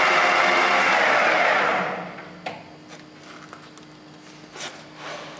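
A Microcut Buffalo-Seiki 1740 centre lathe runs steadily, then winds down to a stop about two seconds in. After that, a faint hum remains, along with a few sharp clicks and knocks as the headstock levers are worked by hand.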